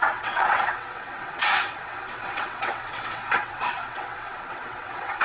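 Scattered light knocks and clicks from boxed dining-table parts and cardboard being handled. The loudest is a sharp knock about one and a half seconds in, with a few softer ones near the end.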